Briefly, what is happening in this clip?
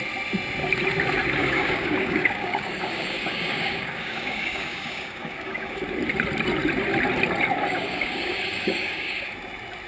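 Scuba diver breathing through a regulator underwater.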